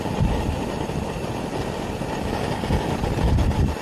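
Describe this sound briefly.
Portable gas-canister camping stove burning under a small pot of water and vegetables: a steady rushing hiss.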